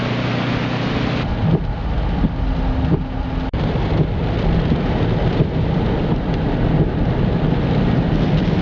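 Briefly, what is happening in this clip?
Hurricane wind and heavy rain give a dense, steady hiss.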